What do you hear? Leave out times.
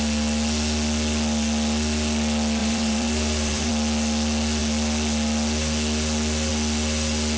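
Loud, steady mechanical drone from an engine or machine running at constant speed, its pitch holding unchanged throughout, over a hiss.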